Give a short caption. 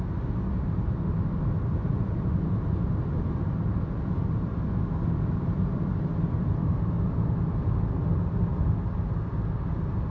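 Steady in-cabin drone of a 2017 Audi A3 2.0T cruising at highway speed: low road, tyre and engine noise at an even pitch, with no revving.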